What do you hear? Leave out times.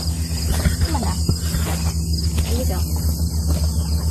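Insects chirring steadily in the grass over a steady low hum.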